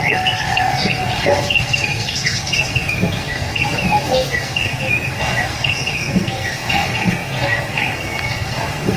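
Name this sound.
bird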